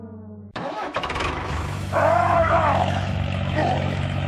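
A falling horn-like tone breaks off under a second in, and a tractor engine cranks with rapid clicks and catches into a steady low chug. A loud wail rising and falling rides over it about two seconds in, and briefly again near the end.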